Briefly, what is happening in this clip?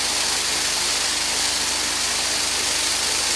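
Eliet Snowbob 9018T snowblower engine running steadily.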